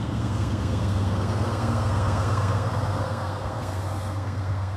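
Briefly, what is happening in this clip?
Class 70 diesel-electric locomotive's GE PowerHaul V16 engine running as it approaches, passes close by and draws away.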